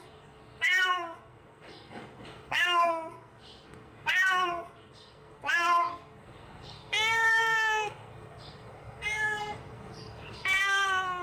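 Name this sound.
cat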